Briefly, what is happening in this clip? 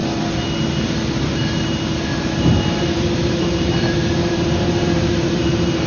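Plastic injection moulding machine running steadily with its mould clamped shut mid-cycle: a constant machine hum with a faint steady tone held through it.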